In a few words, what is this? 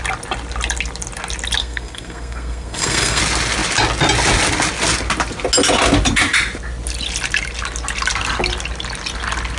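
pouring liquid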